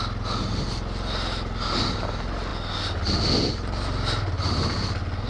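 Honda Grom's 125 cc single-cylinder engine running at low speed through soft sand, the revs rising and falling a few times. Repeated short puffs of the rider's breathing into the helmet microphone.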